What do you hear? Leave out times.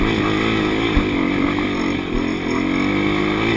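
ATV engine running while being ridden over dirt trails. It turns steadily for most of the time.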